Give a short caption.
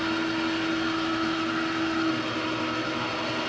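13-inch South Bend metal lathe running while turning down the outside diameter of a steel bar: a steady mechanical hum with several held tones.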